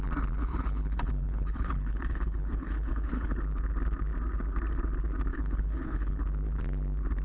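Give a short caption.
Steady wind rumble on a handlebar-mounted camera's microphone mixed with the tyre noise of a bicycle rolling over brick paving, with a few short knocks from bumps.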